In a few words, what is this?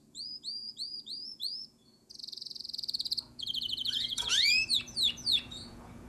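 canary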